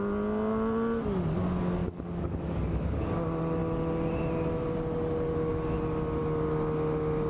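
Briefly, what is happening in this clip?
2010 Kawasaki Z1000's inline-four engine through an aftermarket exhaust, rising in pitch under acceleration.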